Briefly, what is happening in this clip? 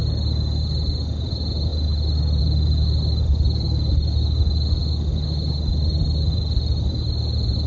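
Insects chirping in an even, repeating high-pitched pulse, over a steady low rumble, with a few faint knocks.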